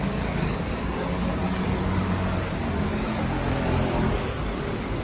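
City street traffic: road vehicles going by in a steady rumble, with a low engine hum from one nearby vehicle through the middle.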